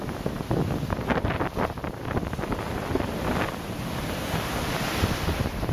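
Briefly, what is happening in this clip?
Ocean surf breaking and washing up the beach close by, with heavy wind buffeting the microphone.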